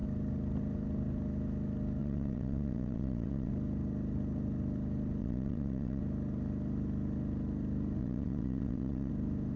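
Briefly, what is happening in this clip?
Triumph Scrambler 1200 XC's parallel-twin engine and exhaust running at steady cruising revs, heard from the rider's seat, the engine note holding almost constant in pitch.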